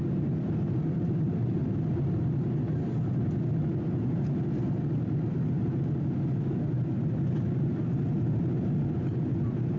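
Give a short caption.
Steady low rumble of engine and airflow noise inside the cabin of a Boeing 787-8 in flight.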